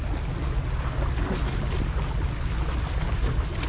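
Wind buffeting the microphone in a steady low rumble, over the wash of ocean waves.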